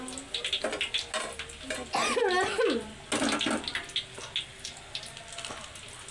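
Burger buns sizzling on a hot ridged grill pan, with a few short clicks of metal tongs as the buns are turned. A voice is heard briefly about two and a half seconds in.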